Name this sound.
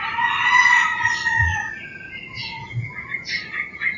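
rooster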